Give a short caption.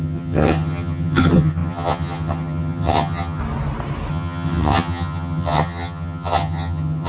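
Kitchen knife chopping green herbs on a wooden cutting board.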